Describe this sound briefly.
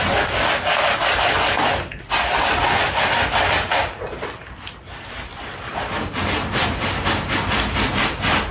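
Cats scratching and digging in cat litter in a litter box: a gritty, rapid scraping that comes in runs.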